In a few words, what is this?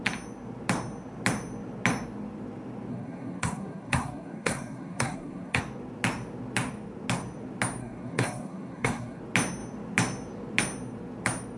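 hammer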